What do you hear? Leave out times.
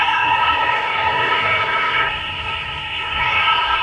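QSI sound decoder in an HO-scale ALCO C420 model locomotive sounding its multi-note diesel air horn with the Doppler effect.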